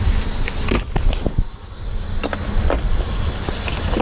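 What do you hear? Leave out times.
Cordless drill with a socket bit running in short bursts, driving bolts on a small engine as a carburetor is fitted, with clinks of metal parts and tools in between.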